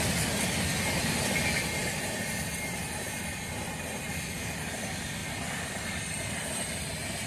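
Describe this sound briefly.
Electric-locomotive-hauled passenger express train approaching and passing close by at speed. A growing rumble turns into loud, steady wheel and rail clatter as the coaches go past.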